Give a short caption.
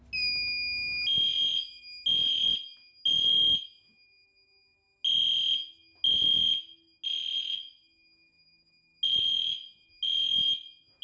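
Genesis fire alarm horns sounding the temporal-three evacuation pattern after a pull station has been pulled.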